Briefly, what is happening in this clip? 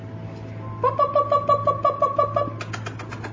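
Young puppies yapping.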